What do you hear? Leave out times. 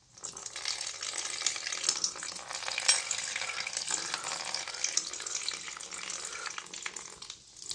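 Old engine oil mixed with water pouring in a stream from the drain hole of a Chevy 454 big-block's oil pan and splashing into a plastic drain pan.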